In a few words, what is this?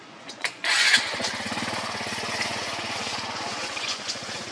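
engine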